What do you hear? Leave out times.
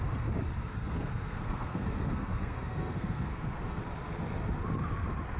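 Wind buffeting the microphone of a moving electric scooter, with a steady high motor whine that slowly rises and falls in pitch as the speed changes.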